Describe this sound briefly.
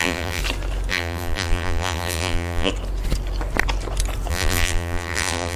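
Close-miked chewing of a mouthful of rice and curry eaten by hand: many small wet mouth clicks and smacks.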